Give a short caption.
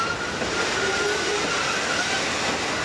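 Freight train of loaded flatcars rolling past, steel wheels running on the rails with a steady rumble and a wavering wheel squeal that comes and goes.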